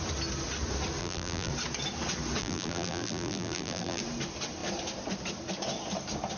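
Small narrow-gauge steam locomotive moving at close range, with a low steady hum at first, then a rapid, even clicking as it gets under way about a second in.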